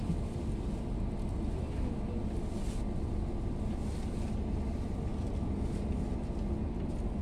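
Airliner cabin noise: a steady low roar from the running engines and air around the cabin.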